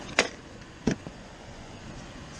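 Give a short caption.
Plastic tackle box being handled: a series of sharp clicks and knocks as the box is opened and a bait cup is taken out.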